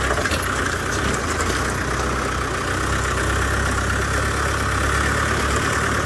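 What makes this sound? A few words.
vehicle engine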